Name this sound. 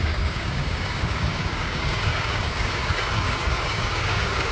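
model train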